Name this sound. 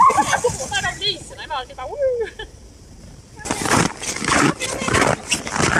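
voices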